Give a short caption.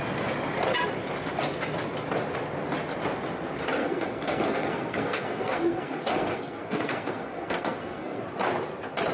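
Vintage Brill 75-type railcar running past close by, its wheels clacking over rail joints and the level crossing in a dense run of sharp clicks.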